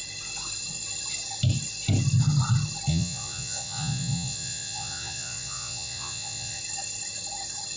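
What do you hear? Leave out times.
Oxygen-fuel brazing torch flame hissing steadily as it heats copper pipe joints on a refrigerator compressor.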